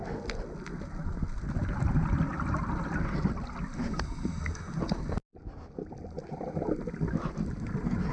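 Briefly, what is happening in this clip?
Muffled underwater noise picked up through a camera housing: a scuba diver's regulator breathing.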